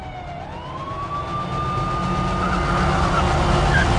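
Police siren wailing: one tone dips, then rises and holds steady. A low rumble underneath grows louder.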